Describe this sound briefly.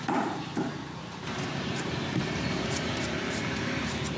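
Cleaver chopping pumpkin on a wooden chopping board.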